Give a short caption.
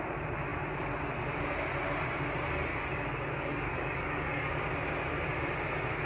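Steady, even background noise with no distinct knocks or clicks standing out.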